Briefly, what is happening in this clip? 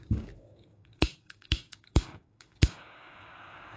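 Gas lighter being clicked over and over: more than a dozen sharp, irregular clicks of its igniter.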